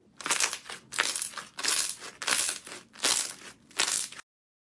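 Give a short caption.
Hands squeezing a squishy toy and pressing fingers into thick slime: several loud bursts of squishing.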